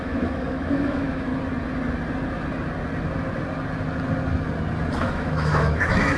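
CAT 320 hydraulic excavator's diesel engine running steadily as the loaded arm lifts and swings. About four and a half seconds in, soil pours from the bucket into the steel dump-truck bed with a rushing, rattling sound.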